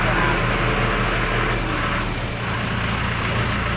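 Heavy diesel machinery engine running with a steady low drone, as a loaded truck maneuvers at an excavation site.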